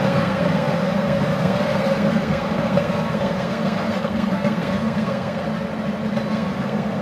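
A steady low rumble with a hum in it, slowly fading.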